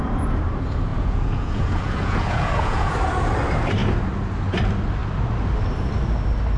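Wind buffeting the bike-mounted microphone and the bicycle's tyres rumbling over pavement, with car traffic passing on the street. Two sharp knocks, about four and five seconds in, as the bike rolls down a kerb ramp.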